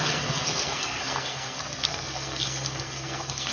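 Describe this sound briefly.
Thick pork rib curry simmering in an aluminium pot: a steady bubbling hiss with faint pops, over a low steady hum.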